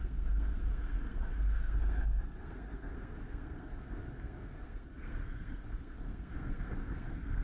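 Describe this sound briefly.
Wind buffeting the microphone over the rush of water along a sailboat's hull under sail.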